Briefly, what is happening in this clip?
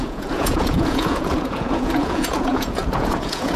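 Electric fat-tire bike riding over rocks: the bike rattles with constant quick knocks and clatter from the rough ground, over a motor whine that rises and falls.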